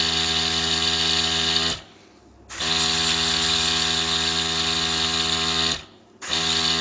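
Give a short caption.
Small airbrush compressor running with a steady hum and a hiss of air through the airbrush.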